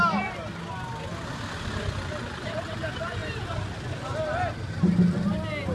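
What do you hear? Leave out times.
A large box truck driving slowly past at close range, its engine running with a low, steady rumble, under scattered voices of people standing nearby.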